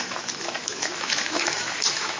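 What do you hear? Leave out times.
A young Welsh Springer Spaniel puppy lapping formula milk from a shallow tray for the first time.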